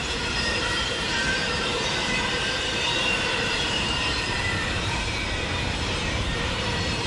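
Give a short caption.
Loaded double-stack intermodal well cars of a freight train rolling past, a steady rumble of steel wheels on rail.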